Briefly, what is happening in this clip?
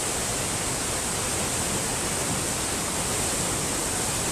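A river in flood, brown floodwater churning and rushing past a bridge abutment: a steady, loud rushing of water that does not let up.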